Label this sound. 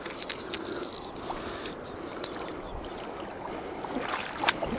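fishing bell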